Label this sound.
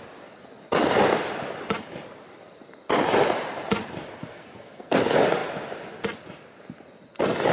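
fireworks cake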